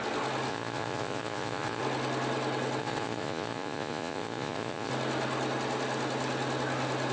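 Electric sewing machine running at a steady speed as it stitches through the quilt layers, a constant motor hum with the needle's rapid chatter over it. It stops near the end.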